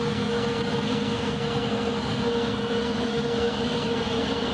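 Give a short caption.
Sukhoi Superjet 100's twin PowerJet SaM146 turbofans running at taxi power as the jet rolls onto the runway: a loud, steady drone with one held mid-pitched hum over a low rumble.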